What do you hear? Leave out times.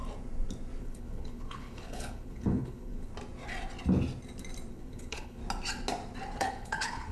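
Spoon scraping condensed cream of chicken soup out of a tin can into a mixing bowl: scattered metallic clinks and scrapes, with a couple of soft thuds as the thick soup drops into the bowl.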